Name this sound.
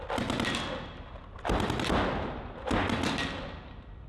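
paintball marker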